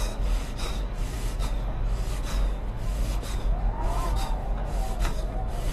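An injured man breathing hard in short, ragged gasps, with a few wavering whimpers from about three seconds in, over a steady low hum.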